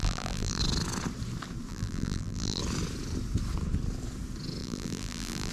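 Domestic cat purring close up while being stroked, the purr growing fainter toward the end as the cat walks away.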